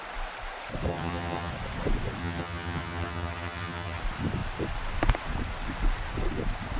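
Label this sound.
stream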